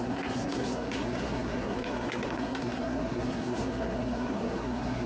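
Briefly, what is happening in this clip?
Hands working in a bucket of lifting chalk: faint rubbing and a few light ticks over a steady low hum.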